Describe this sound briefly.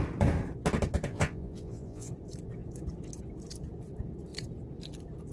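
Shell of a boiled egg cracking.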